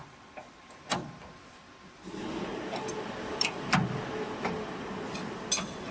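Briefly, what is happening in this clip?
Sharp metallic clicks and clinks of a wrench working the steel adjusting bolts of a shaker table's deck.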